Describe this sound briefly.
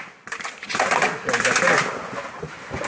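Airsoft guns firing in scattered pops and short strings, mixed with distant voices.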